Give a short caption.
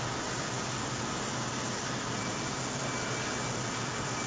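Loud, steady machine noise with no letup, carrying a faint high whine.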